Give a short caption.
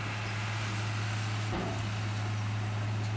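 Diesel engines of heavy earthmoving machinery at work, a bulldozer and a ten-wheel dump truck, running steadily with the engine pitch rising and falling as they work under load.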